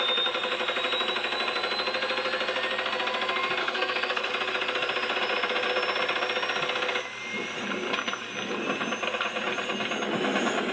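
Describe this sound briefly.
Huey helicopter running.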